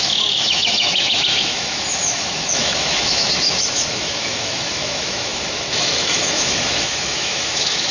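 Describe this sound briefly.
Outdoor garden ambience with birds giving short high chirps and trills on and off.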